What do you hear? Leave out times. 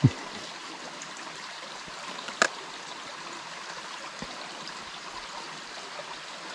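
Small woodland stream trickling and running steadily, with a few sharp clicks and knocks scattered through it.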